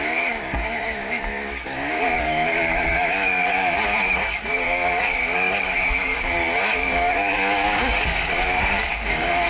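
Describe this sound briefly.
Dirt bike engine under load on a hill climb, revving up and down as the throttle is worked.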